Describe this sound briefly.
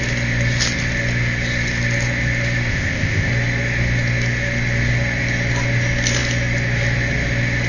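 Soft eating sounds of a person chewing bread and sipping coffee from a small cup, over a steady low hum and a higher steady whine, with a few light clicks and knocks scattered through.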